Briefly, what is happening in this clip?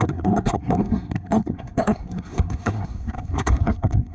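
Metal wrench clinking and scraping on the supply-line nuts at the chrome shutoff valves as the braided lines are snugged up: irregular metallic clicks and taps.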